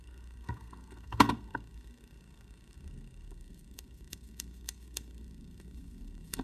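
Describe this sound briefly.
Handling noise from the small metal parts of a disassembled Plaubel Makina 67 camera's lens and rangefinder mechanism being fitted.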